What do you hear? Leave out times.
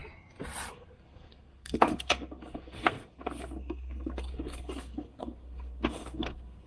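Irregular clicks, knocks and rustles of hands working a rubber dust boot and zip tie on a shock absorber, over a low steady hum.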